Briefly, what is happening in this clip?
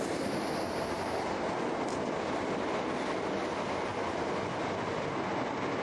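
Electric train running into an underground station platform out of the tunnel: a steady loud rumble echoing off the walls.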